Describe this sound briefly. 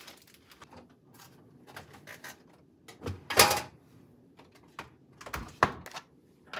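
Groceries being unpacked by hand.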